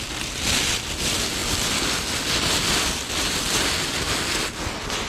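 Plastic bags rustling as they are handled, in uneven swells of noise.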